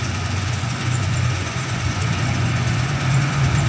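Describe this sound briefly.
Heavy diesel truck engines running at low revs as loaded trucks crawl along a steep grade, a deep steady hum.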